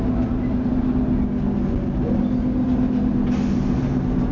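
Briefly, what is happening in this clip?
Leyland Lynx Mk2 bus with a Cummins L10 diesel engine running steadily under way, heard from inside the passenger saloon, with a few brief body rattles.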